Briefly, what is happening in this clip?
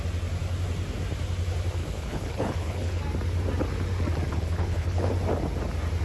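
A ferry's engine running with a steady low drone, with water rushing through the churned wake alongside the hull and wind buffeting the microphone.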